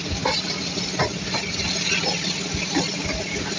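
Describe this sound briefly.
Train running at low speed, heard from an open coach door: irregular clicks and knocks from the wheels over the track, over the steady low drone of the Hitachi diesel locomotive pulling hard under a load of about 480 tonnes.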